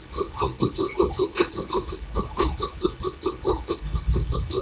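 Graphite pencil scratching across paper in quick, short hatching strokes, about four to five a second, with a brief pause near the end.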